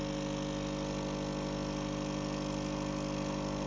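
Capsule espresso machine's pump buzzing steadily as it brews a cup of coffee.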